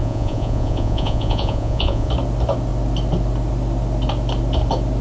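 Computer keyboard being typed on: short runs of key clicks with brief pauses, over a steady low electrical hum.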